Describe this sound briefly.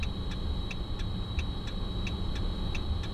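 Vehicle's engine running steadily, heard from inside the cab as a deep rumble.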